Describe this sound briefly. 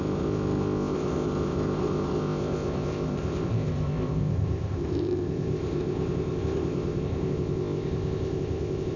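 ATV engine running under a rider.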